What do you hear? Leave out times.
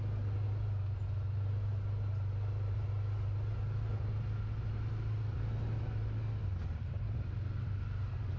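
Honda TMX 125 Alpha motorcycle's single-cylinder four-stroke engine running steadily under way.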